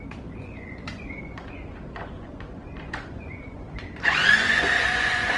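Small cordless electric screwdriver running for about two seconds near the end with a steady whine, backing out a Phillips screw from a pedestal fan's grille. Before it come a few light clicks of handling.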